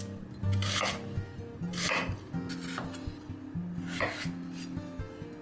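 Chef's knife cutting through a red onion and then a peeled potato on a wooden chopping board: about six slow, separate cuts roughly a second apart, each ending in a sharp knock of the blade on the board.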